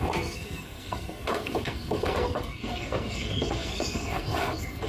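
Irregular clicks, knocks and scrapes of an armoured cable being pushed up into a plastic MCB distribution box and handled at its entry, the loudest knock a little past the middle.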